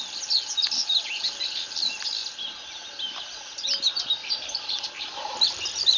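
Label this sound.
birdsong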